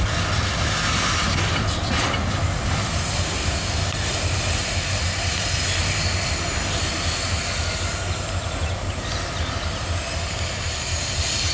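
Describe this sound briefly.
TGM6D diesel-hydraulic shunting locomotive running with a steady low engine rumble as it hauls a flat wagon slowly away, growing slightly fainter.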